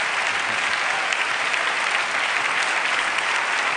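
Large audience applauding steadily, dense clapping with no break.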